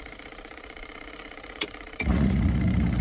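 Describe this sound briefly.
Gizmos TG910 portable washing machine on its wash cycle: the motor hums steadily while the water and clothes churn and slosh in the tub.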